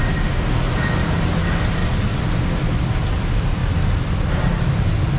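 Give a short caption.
Steady road traffic on a wet street: a low rumble of car, taxi and motorcycle engines with tyre hiss on the wet road.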